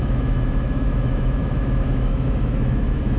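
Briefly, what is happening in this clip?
Case IH CS86 tractor engine running steadily at road speed, towing a loaded bale wagon, heard from inside the cab.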